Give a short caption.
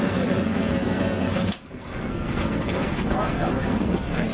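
Vintage electric interurban car running along the rails, its traction motors humming steadily over the noise of the wheels on the track.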